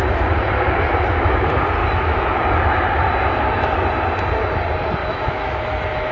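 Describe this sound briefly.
Antonov An-124's four turbofan engines running at taxi power as the freighter taxis past.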